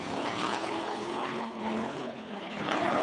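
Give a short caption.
Car engines revving hard, their pitch climbing and dropping again and again as cars drift, with tires squealing and skidding on the pavement.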